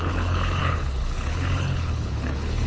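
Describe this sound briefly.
Boat outboard motor running steadily at speed, under the rush of wind and choppy water.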